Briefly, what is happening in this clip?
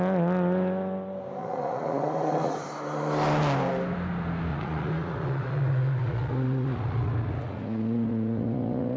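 Mitsubishi Lancer Evolution VIII rally car's turbocharged four-cylinder engine revving hard at racing pace, its pitch repeatedly climbing as it accelerates and dropping at gear changes and braking, over several passes.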